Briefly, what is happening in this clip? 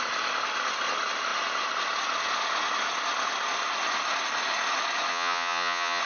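Chevrolet Niva's four-cylinder petrol engine idling steadily under the open hood. It is being run to purge the air lock from the cooling system after a pump-type coolant heater has been plumbed in.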